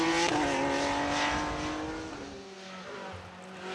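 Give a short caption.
Rally cars driven hard along a tarmac stage, their engines revving up through the gears, the pitch climbing and dropping back at each shift.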